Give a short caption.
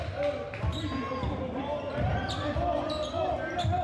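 Basketball dribbled on a hardwood gym floor, with crowd voices and shouts echoing around the gym.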